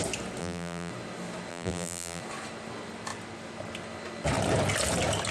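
Water running from a tap into a sink as food is washed: a soft steady flow, then a much louder rush and splashing about four and a half seconds in.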